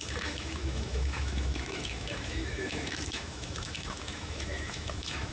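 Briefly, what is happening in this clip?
A small dog chewing a hard dog biscuit: faint, irregular crunches.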